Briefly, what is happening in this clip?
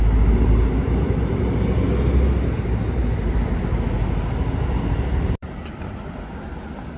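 City road traffic noise: vehicles running past.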